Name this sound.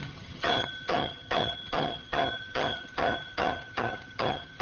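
mortar and pestle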